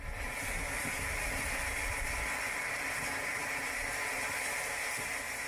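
Green & Blue Fountain, an F1 youth-firework ground fountain, hissing steadily as it sprays a jet of sparks. The hiss comes in within the first moment and then holds even.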